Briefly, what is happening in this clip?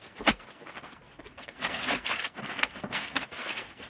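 Household objects being picked up, set down and wiped during cleaning: irregular clicks, knocks and rustles.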